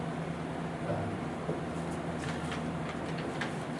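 A steady low electrical or machinery hum in a small meeting room. Faint paper rustles and light clicks come in during the second half.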